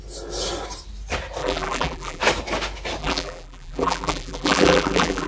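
Handling noise of model kit parts being turned over and moved about by hand: light rustling and small clicks, louder about five seconds in, with one sharp click near the end.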